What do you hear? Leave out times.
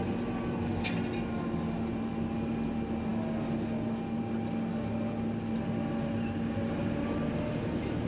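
Tractor engine running steadily while the tractor drives along the road.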